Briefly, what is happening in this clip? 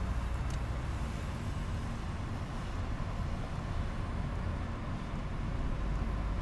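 Steady road and engine noise heard inside a moving car's cabin: a low rumble from the tyres and engine while cruising.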